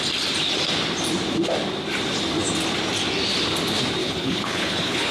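Rustling of jiu-jitsu gis and bodies shifting on the mat as two grapplers struggle through a rear choke attempt, with scattered small knocks and one sharper bump about a second in.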